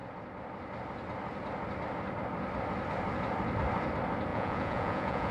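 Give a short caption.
British Rail diesel locomotive engine running.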